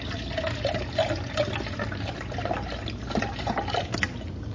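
Chicken broth being poured into a measuring jug, a gurgling, splashing pour that stops near the end.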